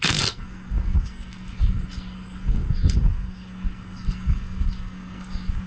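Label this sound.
impact driver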